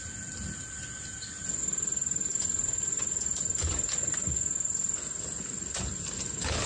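An insect chirring in one steady high-pitched note with a fast pulse, starting about two seconds in and stopping abruptly a little after five seconds. A few short knocks follow near the end.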